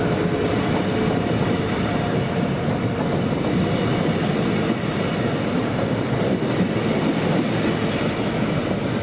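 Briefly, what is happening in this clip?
Caledonian Sleeper coaches rolling past at speed.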